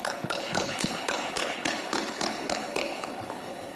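One person clapping close to a table microphone, about a dozen claps at an even four a second, stopping about three seconds in.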